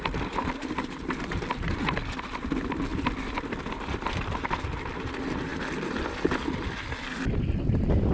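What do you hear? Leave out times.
Mountain bike rattling and clattering down a rocky trail, tyres crunching over stones, under heavy wind buffeting on the microphone and a flapping rucksack strap.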